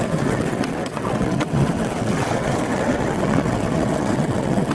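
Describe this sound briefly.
Skateboard wheels rolling over rough concrete in a steady roar, with a few sharp knocks of the board against the ground along the way.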